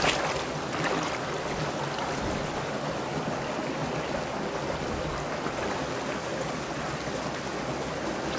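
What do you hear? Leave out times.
Shallow river water flowing steadily, with a few splashes in the water.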